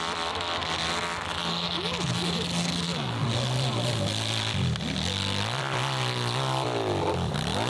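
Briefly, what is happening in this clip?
Dirt bike engine revving hard under load on a steep hill climb, its pitch rising and falling again and again as the throttle is worked, with a buzzy, chainsaw-like note.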